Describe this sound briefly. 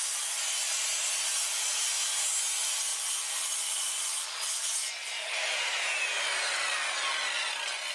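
Circular saw cutting through a 3/4-inch scrap board: a loud, steady blade-in-wood noise.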